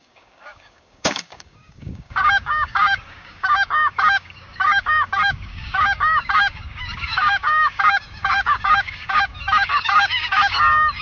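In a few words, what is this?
goose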